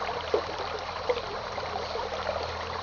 Early morning, Bird calls, Brook
Zoom H2n MS+XY
Nantou County, Taiwan, 11 June 2015